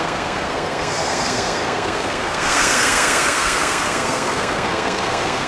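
Mountain river rushing over rocks and riffles, a steady, even wash of water noise that swells slightly about two and a half seconds in.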